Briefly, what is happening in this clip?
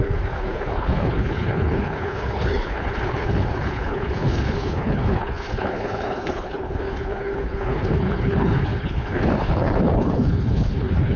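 Wind rushing over the microphone of a mountain bike riding along a paved road, a low rumble with a steady hum underneath.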